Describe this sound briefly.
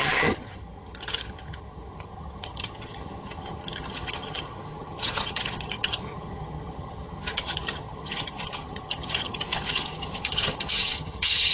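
Plastic toy ambulances clattering and clicking against each other and the cardboard box as they are picked out and handled, with a few longer rushing noises among the clacks.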